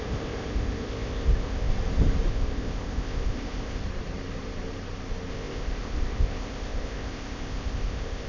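A steady machine-like hum with a low rumble underneath.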